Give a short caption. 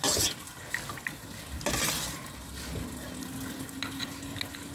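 Metal spoon clinking and scraping in a stainless steel bowl of brine as boiled mushrooms are spooned out into a glass jar. About a dozen irregular clinks.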